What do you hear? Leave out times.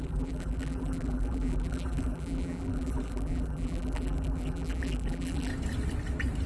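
Milky suspension swirled by hand in a glass Erlenmeyer flask, the liquid sloshing faintly with small clicks of glass, over a steady low hum.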